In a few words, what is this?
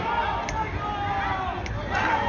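baseball bat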